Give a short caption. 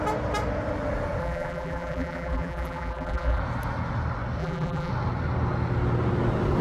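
Heavy trucks driving past on a road.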